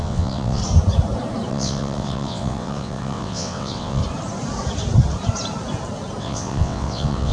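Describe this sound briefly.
Small songbirds giving short, high chirping calls, repeated irregularly throughout, over a faint steady low hum. A few low thumps.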